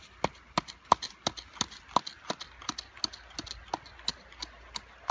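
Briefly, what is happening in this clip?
Bamboo pestle pounding salt in a bamboo-tube mortar.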